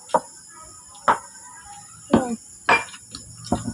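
Cooked crab shell cracking as claws and legs are broken by hand and bitten: about five sharp cracks a second or so apart, the loudest about three seconds in. The shell is hard.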